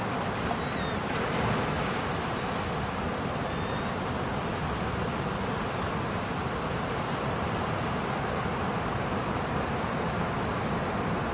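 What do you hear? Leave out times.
Waves breaking and washing up a sandy beach: a steady rushing surf noise that swells and eases now and then.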